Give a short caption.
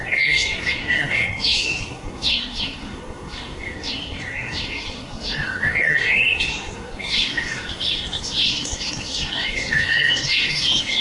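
Many small birds chirping and twittering in a busy, overlapping chorus of short high notes.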